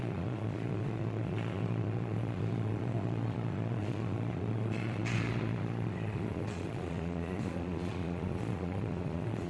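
Steady low mechanical hum of indoor machinery, with a few faint clicks and a soft knock about five seconds in.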